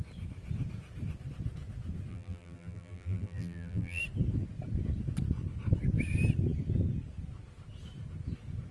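A Rottweiler panting in quick, irregular breaths. Two short bird chirps come about three and a half and six seconds in.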